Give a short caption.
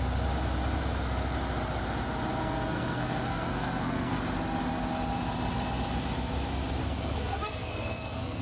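Heavy diesel trucks climbing a steep hill under load, their engines running low and steady, with horns tooting now and then.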